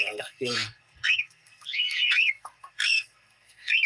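Young pet birds, cockatiel chicks among them, giving short, high chirps, repeated several times at uneven intervals.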